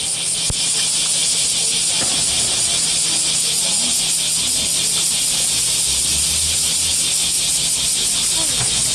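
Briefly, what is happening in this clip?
A steady, loud high hiss, with a faint fast pulsing in it, over water splashing as a polar bear climbs against the pool wall and drops back into the water.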